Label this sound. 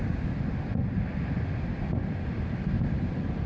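fireworks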